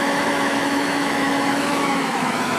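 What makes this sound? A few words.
tobacco harvester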